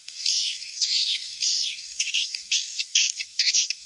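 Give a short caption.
Swiftlet lure call: dense, unbroken high-pitched twittering of edible-nest swiftlets, rapid chirps overlapping one another. It is a call track made to draw walet swiftlets into a bird house to roost and nest.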